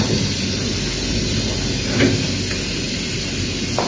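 A steady hiss, with three light plastic clicks and knocks as the inspiratory tubing is handled and fitted onto a CPAP humidifier chamber.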